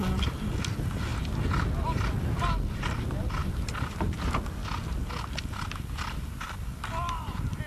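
Hoofbeats of several polo ponies galloping on turf, a quick irregular run of dull beats, with brief shouts from the riders now and then.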